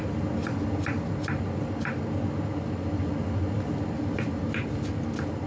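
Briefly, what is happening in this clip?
Kitchen knife chopping red chillies finely on a wooden chopping board.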